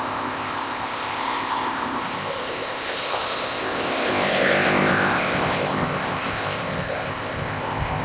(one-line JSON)
{"title": "Fullmoon Nachtspaziergang Part XII", "date": "2010-10-23 22:48:00", "description": "Fullmoon on Istanbul, walking down to Osmanbey. Getting tired of walking, sitting down on a table at the Café Prestij, making oneself understood to order a beer, scenic view on the crossroads. End of the walk.", "latitude": "41.05", "longitude": "28.99", "altitude": "107", "timezone": "Europe/Istanbul"}